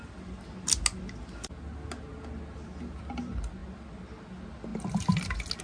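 Plastic bottle handling: sharp plastic clicks about half a second in as a small bottle's cap is worked. Near the end, liquid is poured from a small container into a plastic bottle, with a short patter of trickling and splashing.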